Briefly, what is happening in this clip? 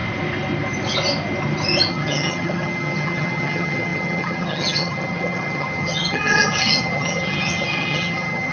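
Steady hum and hiss of an aquarium's running air pump and aeration, with a thin constant high tone.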